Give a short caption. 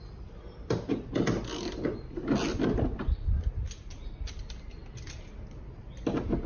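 Hand ratchet with a 13 mm socket spinning bolts loose.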